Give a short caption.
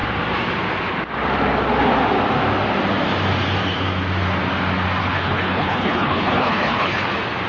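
Highway traffic as intercity coaches and cars pass at speed: a steady rush of tyre and engine noise.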